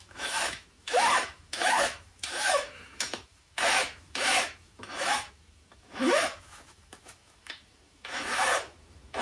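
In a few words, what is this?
file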